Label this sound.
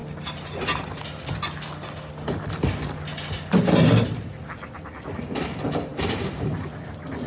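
truck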